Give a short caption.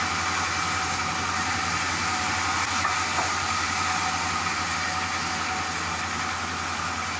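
Band sawmill running steadily, its drive hum and blade noise constant while timber is sawn.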